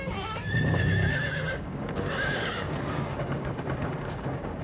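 A horse whinnying twice: a long whinny with a shaky, quavering pitch, then a shorter one about two seconds in.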